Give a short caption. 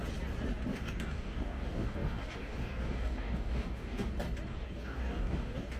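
Sagano Romantic Train's sightseeing trolley cars running along the track, heard from aboard: a steady heavy low rumble with the clack of wheels over the rails.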